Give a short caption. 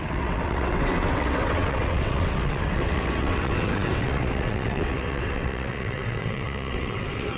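DE10 diesel-hydraulic locomotive hauling the Kushiro Shitsugen Norocco train past along the station platform. Its engine hums low and steady under the rumble of the rolling carriages.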